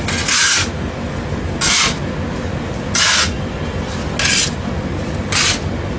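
Steel putty knife scraping across a terrazzo floor, gathering dry wall putty powder into a heap. There are five short scrapes, about one every second and a quarter.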